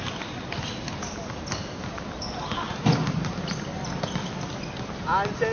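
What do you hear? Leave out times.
Footballers shouting calls to each other during play, with thuds of the ball being kicked and bouncing on a hard court.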